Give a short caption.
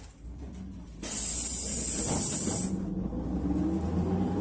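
PAZ 32054 bus with a ZMZ-5234 V8 petrol engine pulling away.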